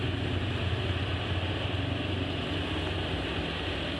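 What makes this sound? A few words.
truck engine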